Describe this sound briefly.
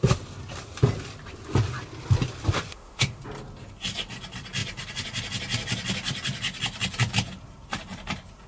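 A few knocks of wood being handled.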